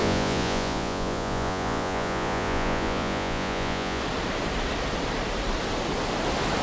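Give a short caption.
Ocean surf washing onto a beach.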